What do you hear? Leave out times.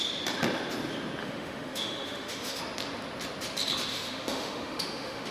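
A tennis rally on an indoor hard court.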